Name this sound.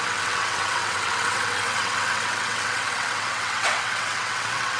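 motorcycle engine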